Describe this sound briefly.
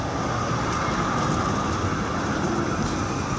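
A Düwag-type articulated tram rolls into the stop and past at close range: rumbling wheel-on-rail noise that grows louder as the cars come alongside.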